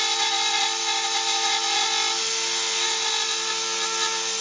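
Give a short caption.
Dremel rotary tool with a routing bit running at full speed, a high steady whine.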